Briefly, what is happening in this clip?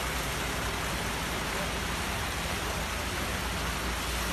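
Vehicle engine running steadily under a continuous rush and splash of floodwater as vehicles drive through the flooded road.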